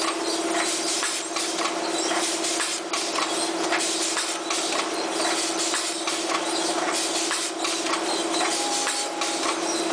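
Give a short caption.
Patch-handle bag making machine running: a steady motor hum with continual clicking and clatter from its moving sealing and punching heads.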